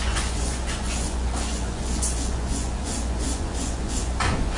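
Red Imp Wedge 132 straight razor scraping through lathered stubble in short strokes, a faint dry rasp, with one louder stroke near the end. The owner suspects the edge may be rolled and in need of a touch-up.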